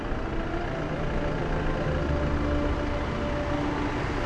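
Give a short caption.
Road traffic passing.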